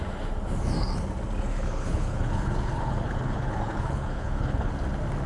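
Motorcycle engine running steadily at low speed in slow traffic, a constant low hum.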